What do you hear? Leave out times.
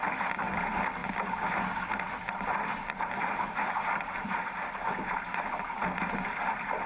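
Water rushing and splashing along the hull of a 505 racing dinghy sailing fast through chop, mixed with wind buffeting the microphone. A loud, steady wash of noise with many small slaps of spray throughout.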